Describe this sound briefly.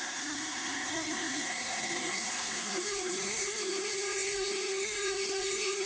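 Home-built central vacuum's two stacked vacuum-cleaner motors running under load during a suction test, a loud steady whine with a hiss.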